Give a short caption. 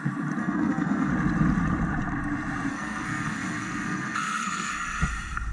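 Scuba diver's exhaled bubbles gurgling and rising, with the hiss of the regulator, heard underwater through a camera housing.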